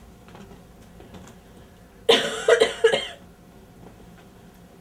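A person coughing three times in quick succession, about two seconds in.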